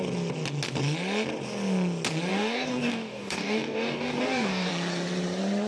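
Car engine revving, its pitch climbing and dropping again and again, with a few sharp cracks along the way. It fades out near the end.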